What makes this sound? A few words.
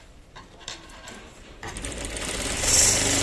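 sewing machine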